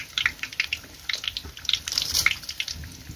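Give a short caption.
Khajor dough pieces deep-frying in hot oil in a wok, sizzling with a dense, irregular run of small pops and crackles.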